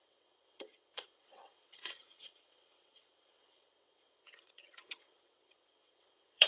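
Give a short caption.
Scattered light clicks and taps of small hard objects being handled.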